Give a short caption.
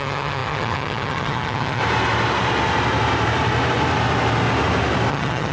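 Chevrolet Silverado's 5.3 L V8 with a Brian Tooley Racing Stage 4 truck cam and a Flowmaster 40 series muffler, winding down after a pull on a chassis dyno.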